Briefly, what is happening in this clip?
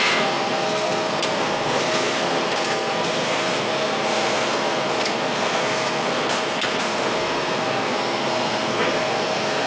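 Steady noise of cleanroom air handling and machine fans.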